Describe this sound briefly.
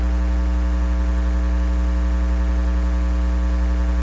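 Steady low electrical mains hum with a buzz of evenly spaced higher overtones and faint hiss, unchanging, with nothing else heard.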